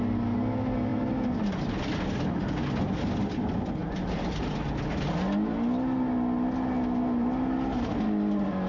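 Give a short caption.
Rally car engine heard from inside the cabin at full stage pace, revs climbing and dropping sharply several times through gear changes and lifts. Gravel hisses under the tyres and loose stones clatter against the underbody.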